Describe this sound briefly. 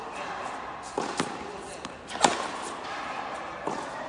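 Tennis ball struck by rackets in a hard-court practice rally.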